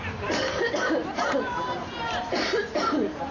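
Voices of people near the microphone talking, with several short, loud bursts of sound among them.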